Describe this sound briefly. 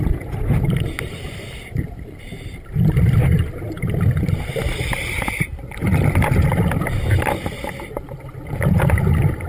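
Scuba diver breathing through a regulator, recorded underwater.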